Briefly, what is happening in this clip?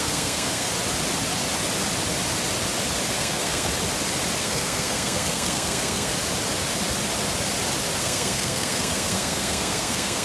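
Water pouring down a stepped stone cascade at close range: a steady, even rush of falling water with no let-up.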